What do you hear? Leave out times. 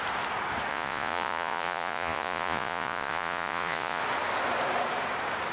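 Road traffic crossing a town bridge, tyre and engine noise swelling and easing as vehicles pass, over the steady rush of river water spilling across a low weir.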